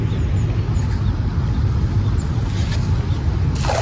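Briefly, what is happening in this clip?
Steady low rumble of a flowing stream and wind.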